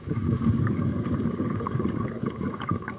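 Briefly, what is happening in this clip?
A scuba diver breathing through a regulator underwater: a short hissing inhale.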